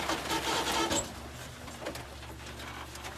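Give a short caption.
McNeilus rear-loader garbage truck's packer blade compacting a load of wooden crates and boards, the wood cracking and splintering as it is crushed over the engine and hydraulics working under load.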